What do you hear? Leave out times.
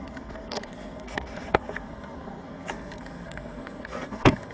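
Handling noise: a few irregular clicks and knocks.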